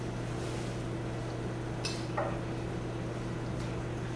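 Steady low hum of room background, with one faint light clink of a spoon about two seconds in.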